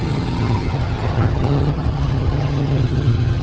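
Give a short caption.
Kawasaki Ninja 1000's inline-four engine running under way.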